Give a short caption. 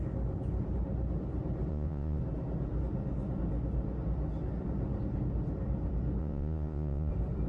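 Metra commuter train running at speed, heard from inside the passenger car as a steady low rumble.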